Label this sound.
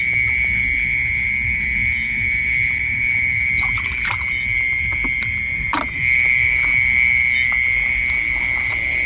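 frog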